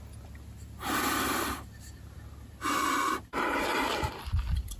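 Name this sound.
harmonica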